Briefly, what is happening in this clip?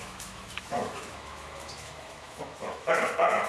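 Dogs barking during rough play.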